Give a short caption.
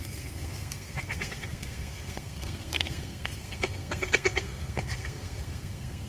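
Goat kids bleating.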